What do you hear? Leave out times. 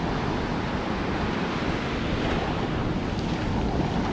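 Ocean surf breaking and washing up over the sand in a steady rush, with wind buffeting the microphone.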